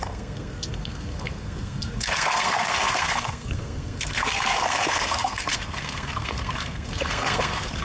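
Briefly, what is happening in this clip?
Water splashing and sloshing in repeated irregular bursts as a whole plucked raw chicken is rubbed and rinsed by hand in a shallow stream, over the steady trickle of the stream.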